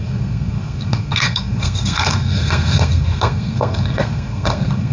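A run of about a dozen short, sharp clicks and crackles, irregularly spaced over three or four seconds, over a faint steady low hum.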